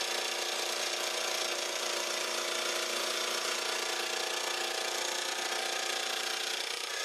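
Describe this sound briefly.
Milling spindle and gear cutter cutting teeth in a change-gear blank.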